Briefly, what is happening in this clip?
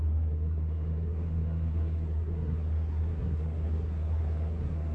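Small boat's outboard motor running steadily.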